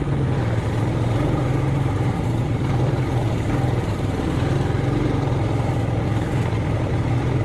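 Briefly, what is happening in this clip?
Single-cylinder four-stroke engine of a Trailmaster Hurricane 200X mini bike running steadily, its pitch wavering slightly.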